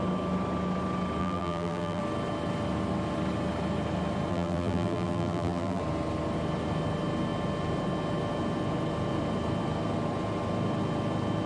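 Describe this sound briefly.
Helicopter in flight heard from inside the cabin: the engine and rotors run steadily, with a constant high whine over a low rumble.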